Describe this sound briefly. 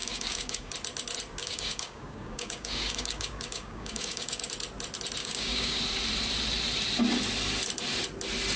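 BMW M54 fuel injector being pulsed on the bench while cleaning fluid is pushed through it. It clicks rapidly, with a few short pauses, and the spray hisses into a plastic cup.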